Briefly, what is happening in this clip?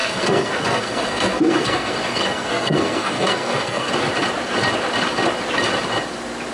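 Miele Touchtronic W3033 front-loading washing machine tumbling its load in the wash.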